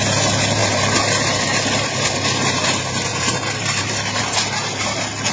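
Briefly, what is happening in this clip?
Stone-picking machine working off a tractor's PTO shaft.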